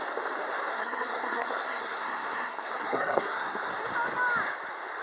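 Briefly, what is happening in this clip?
Steady hiss of skate blades and wooden chair legs sliding over ice as a line of small children is towed along.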